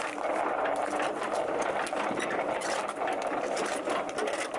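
Steel crawler tracks of a heavy tracked machine clanking and rattling steadily over its engine's running, as the tracks roll across a pack of LiFePO4 battery cells in a crush test.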